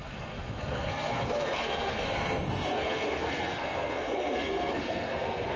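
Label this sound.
train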